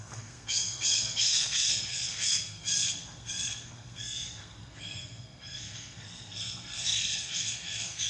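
Infant long-tailed macaque crying: a rapid run of high-pitched, arching squeals, about two or three a second, loudest at the start and again near the end.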